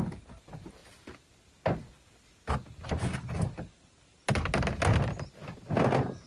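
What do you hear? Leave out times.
A series of irregular thunks and knocks as gear is moved around in a pickup truck bed.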